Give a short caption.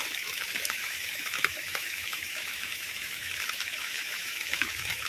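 Heavy rain falling steadily on wet rocks and river water, with many separate drops ticking close by.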